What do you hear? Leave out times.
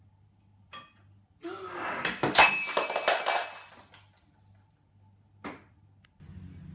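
A ceramic pet food bowl crashes onto a hard floor and breaks.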